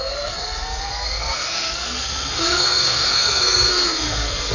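Cordless drill whining as its bit bores a hole through a steel bottle cap. The pitch climbs over the first couple of seconds, runs louder and higher for about a second and a half in the middle, then sags and stops with a sharp click near the end.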